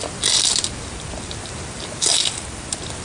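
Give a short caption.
Tortoise biting and chewing celery leaves and stalks.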